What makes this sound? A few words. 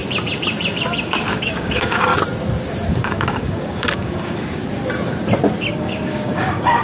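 rooster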